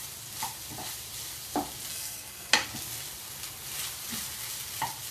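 Lentils, onion and celery sizzling steadily in hot oil in a frying pan as a wooden spoon stirs them to coat the lentils in the oil. The spoon knocks against the pan a few times, the sharpest about halfway through.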